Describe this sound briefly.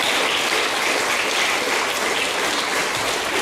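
Lecture-theatre audience applauding.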